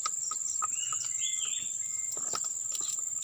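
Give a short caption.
Steady high-pitched insect chirring, with a few short bird chirps. Scattered clicks and gurgles come from an upturned plastic bottle glugging gear oil into an excavator's final drive.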